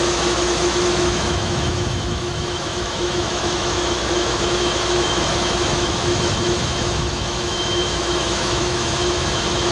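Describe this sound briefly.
Steady noise of a ship under way at sea: a loud, even rush of wind and water over the machinery, with a steady hum underneath.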